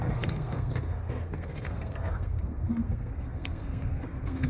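Light clicks and taps of a smartphone being handled, over a faint low hum. Near the end comes a sharper click as a USB charging cable's plug is pushed into the phone's port.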